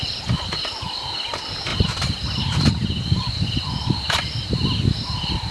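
Bush ambience: insects calling in a steady high-pitched chorus that pulses about twice a second, with softer calls lower down. Under it an uneven low rumble, like wind or handling on the microphone, dies away near the end.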